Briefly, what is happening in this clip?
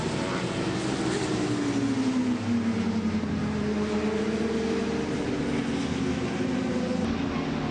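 Racing motorcycle engines running at high revs as bikes pass on track.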